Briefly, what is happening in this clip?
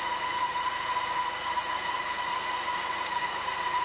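A few clicks from the key fob and switches.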